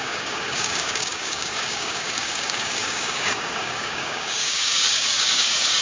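Heavy rain pelting down on a metal roof, loud and steady. From about half a second in, the crackling hiss of a stick-welding arc sits on top of it.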